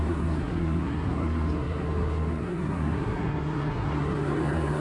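Car running steadily, its engine hum and road noise heard from inside the moving car, the pitch shifting a little near the end.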